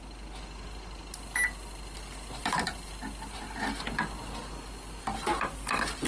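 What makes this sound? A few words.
wire connector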